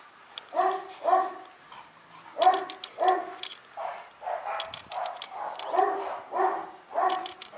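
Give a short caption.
Illyrian Shepherd dog barking.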